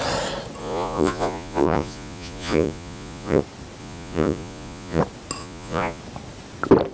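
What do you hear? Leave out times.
A person gulping a drink straight from a bowl, close to the microphone.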